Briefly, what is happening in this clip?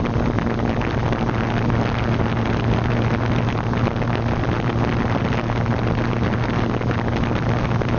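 Steady whirring hum of electric motors and spinning blades, with a constant rush of moving air.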